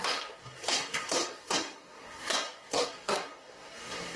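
A run of about eight sharp metallic clicks and knocks at irregular intervals as the swing-bolt clamps and latch on the lid of a vacuum OCA lamination machine are loosened, swung aside and the lid opened.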